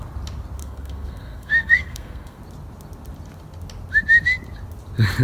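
A person whistling short, rising chirps to call a squirrel: two quick notes about one and a half seconds in, then three more a couple of seconds later. A brief muffled sound follows near the end.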